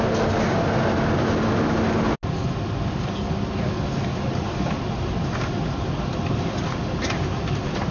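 Steady drone of the airport apron beside a parked airliner, with a held low hum; it cuts off abruptly about two seconds in. Then the steady ventilation noise of an airliner cabin during boarding, with faint passenger chatter and small clicks.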